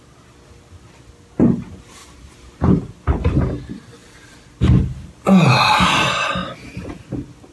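Several dull thumps and knocks as a person moves about a small room and sits down close to the microphone, then a noisier sound lasting about a second, the loudest stretch.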